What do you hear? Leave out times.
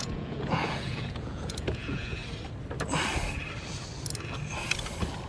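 A Penn Fierce II 3000 spinning reel being cranked to bring in a hooked fish, its gears turning with scattered clicks, over steady wind rumble on the microphone.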